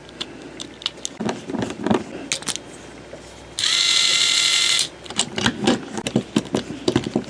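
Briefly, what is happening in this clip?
Clicks and taps of small plastic parts being handled and snapped together.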